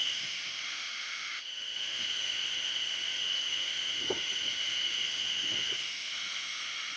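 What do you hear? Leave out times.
Spring cicadas singing in a steady, high buzz.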